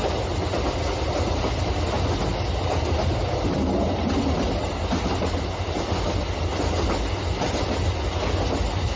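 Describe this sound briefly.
Model trains running on parallel tracks, with a steady rumble and clickety-clack of wheels and motors.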